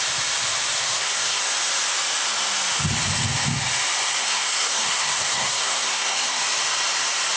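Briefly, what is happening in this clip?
Hand-held hair dryer blowing steadily to dry wet watercolor paint, a loud even rush of air.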